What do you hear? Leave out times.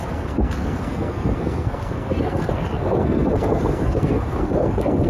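Wind buffeting the microphone on a sailing boat's open deck: a steady low rumble.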